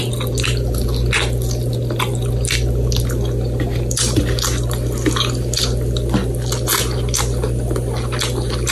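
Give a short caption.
Close-miked chewing and crunching of food: a steady run of small, crisp clicks from the mouth.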